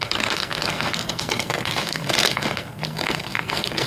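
Scissors cutting open a plastic snack packet, the film crinkling and crackling in irregular bursts as it is cut and handled. It is loudest a little past halfway.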